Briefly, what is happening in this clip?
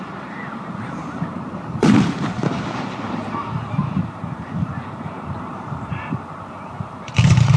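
Aerial fireworks shells bursting.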